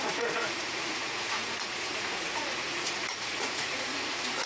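Tteokgalbi patties sizzling steadily on a flat steel griddle, with a few sharp clicks of metal tongs against the griddle.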